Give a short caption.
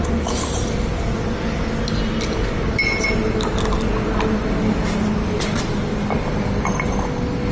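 Glassware clinking.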